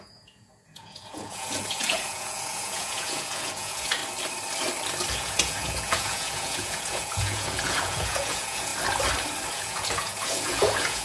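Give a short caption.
Running water splashing as a bunch of wild ak sirken (goosefoot) greens is rinsed.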